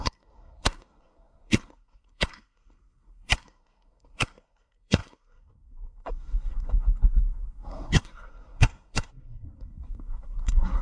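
Handgun shooting, about ten sharp shots, several of them in quick pairs about half a second apart. There is a pause with rustling movement noise in the middle before the shots resume.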